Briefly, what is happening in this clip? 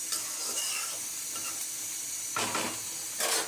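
Fish curry simmering in a karahi with a steady sizzling hiss, while a metal spatula stirs and scrapes it with light clicks and knocks against the pan and a steel bowl as the curry is poured out.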